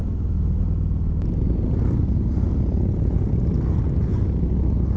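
Harley-Davidson V-twin motorcycle engines running at a standstill, a loud, steady low rumble.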